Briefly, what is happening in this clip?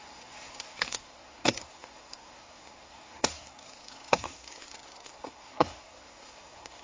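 Axe chopping wood.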